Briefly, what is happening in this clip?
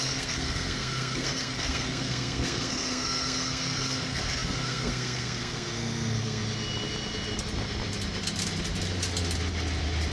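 Racing pickup truck's engine heard from inside the cab at race pace, its pitch rising and falling with gear changes and corners.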